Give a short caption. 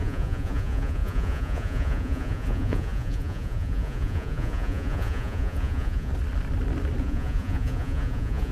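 Steady rain falling, over a low continuous rumble.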